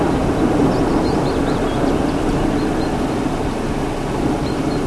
Otterburn Artillery Range - mortar fire at Ridleeshope
Mortar fire, recorded on the ridge above Ridleeshope range, along the Cottonshope road, between the former roman camps on Thirl Moor